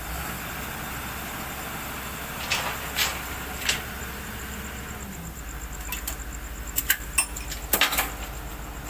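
An engine idling with a steady low throb, with scattered sharp knocks and clicks over it, the loudest near the end.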